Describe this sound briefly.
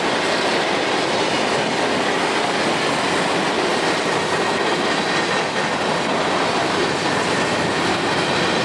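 Freight train cars rolling past close by: the steady rumble and clatter of steel wheels on the rails, with a faint high ring.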